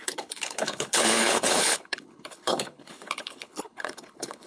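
A small cordless power tool whirs for just under a second, about a second in, with scattered clicks and knocks of tools and plastic parts being handled around it.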